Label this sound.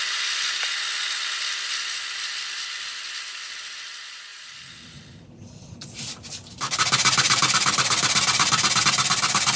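sanding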